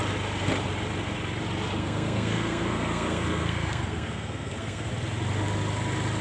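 Motor scooter engine running steadily as the scooter rolls slowly, the throttle easing slightly a little past the middle and opening again.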